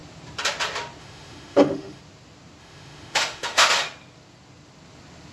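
Knocks and clatters of a PPR pipe welding tool's parts being handled: brass dies, plastic fittings and the aluminium heater plate striking one another and the plastic case. A quick cluster of clicks comes a little after the start, one sharp knock just under two seconds in, and a longer clatter around three and a half seconds in.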